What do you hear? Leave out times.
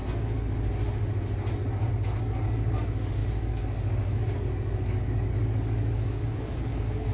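Cab of an EMD GT46PAC (WDP4) diesel-electric locomotive running at speed: a steady low rumble of its 16-cylinder 710 diesel engine and the running gear.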